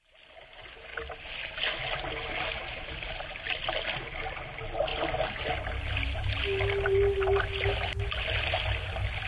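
Water splashing and lapping against a kayak under paddle strokes, fading in over the first couple of seconds, with a low rumble that grows stronger in the second half and a brief steady tone about three-quarters of the way through.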